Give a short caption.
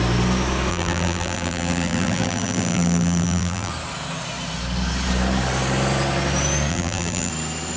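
Kenworth W900L's straight-piped Caterpillar diesel pulling up through the gears, heard from inside the cab. In each gear the engine climbs in revs with a rising turbo whistle.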